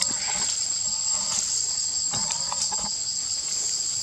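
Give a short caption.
Steady high-pitched chorus of insects droning without a break, with faint scattered short sounds underneath.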